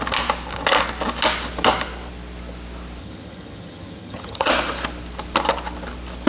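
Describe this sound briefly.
Hard plastic Nendoroid parts clicking and tapping as they are handled and set down, in irregular clusters of sharp clicks.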